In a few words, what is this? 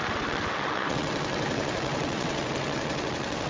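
machine gun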